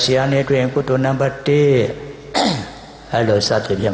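A man speaking: a monk delivering a Burmese-language sermon into a microphone, in phrases with short pauses between them.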